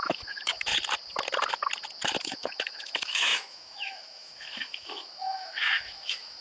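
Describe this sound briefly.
Steady high chirring of insects.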